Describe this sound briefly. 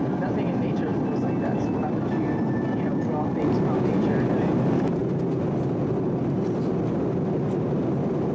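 Steady cabin noise inside an Airbus A330-200 airliner in flight: the constant rumble of engines and airflow, with faint voices of passengers in the background.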